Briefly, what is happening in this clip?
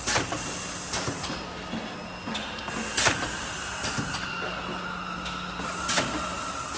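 HM HSP-6 filter-welding K-cup capsule filling and sealing machine running through its cycle: a steady hum.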